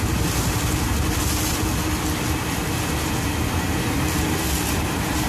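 Steady low rumbling background noise with a faint constant hum, and brief soft rustling about one and a half and four and a half seconds in.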